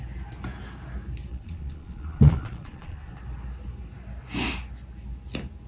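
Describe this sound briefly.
Small clicks and taps from makeup items being handled at a vanity table.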